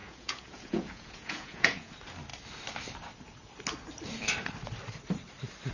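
A small dog and young water buffalo scuffle on a dirt floor: irregular knocks and scuffs, with a short low animal sound about a second in.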